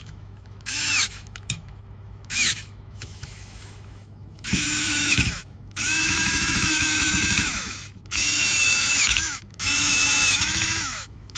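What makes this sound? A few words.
electric screwdriver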